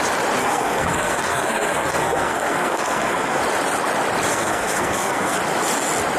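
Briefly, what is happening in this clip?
Swift river current rushing steadily past a gravel bar.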